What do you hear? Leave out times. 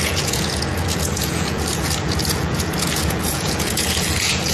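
Gold foil wrapper of a Ferrero Rocher chocolate crinkled and peeled off by hand, in short irregular crackles over a steady low hum.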